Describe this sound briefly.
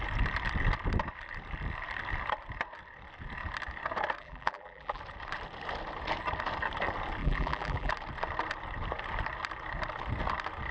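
Mountain bike ridden over a dirt trail: continuous tyre rumble and rattling from the bike over bumps, with wind buffeting the bike-mounted microphone.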